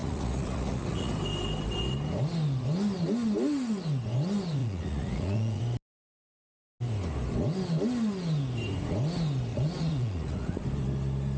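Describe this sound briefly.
Kawasaki Ninja 1000's inline-four engine running on the move.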